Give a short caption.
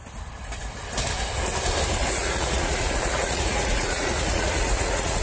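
ЭП2Д electric multiple unit passing close by: a loud, steady rush of wheels on the rails and moving cars.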